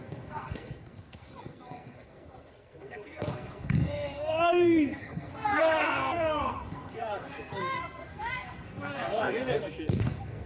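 Two sharp thuds of a football being kicked, about three and a half seconds in and again near the end, amid loud shouts and calls from the players.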